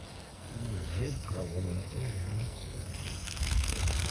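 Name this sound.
hiss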